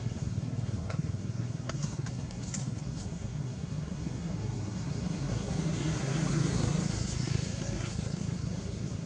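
A motor engine runs with a steady low hum, swelling to its loudest about two-thirds of the way through and then easing off, as if passing by. A few faint clicks come early on.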